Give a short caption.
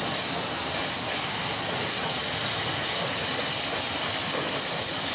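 A long rake of open-top coal wagons (węglarki) rolling steadily past, their wheels running loudly over the rails in an unbroken stream of track noise.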